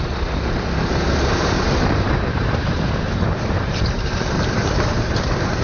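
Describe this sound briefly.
Go-kart engine running at racing speed, heard from the kart itself with heavy wind noise on the microphone. It runs steadily.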